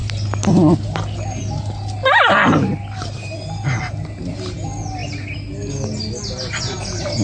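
Dogs play-fighting: a loud, short yelping cry with a bending pitch about two seconds in, and a few low growls about half a second in and again near the end. Small birds chirp in the background throughout.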